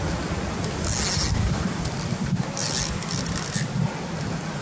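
Fishing reel buzzing in two short bursts, about one and three seconds in, as a hooked salmon is played on a bent rod.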